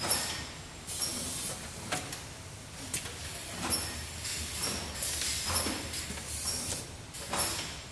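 Automatic tub filling and sealing line running: a steady machine hum with repeated hissing bursts, about one every one to two seconds, typical of compressed-air actuators venting, and sharp clicks and clacks from the mechanism.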